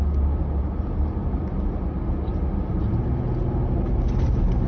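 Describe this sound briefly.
Steady low engine and tyre rumble of a car driving along, heard from inside the cabin.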